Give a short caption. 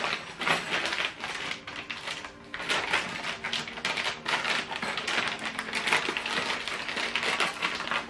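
Clear plastic bag of furniture hardware crinkling as it is torn open and handled, with small metal screws and fittings clinking inside. The crackle and clinks go on without a break.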